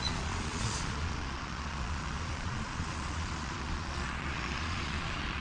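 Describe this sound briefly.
Steady hum and hiss of distant road traffic.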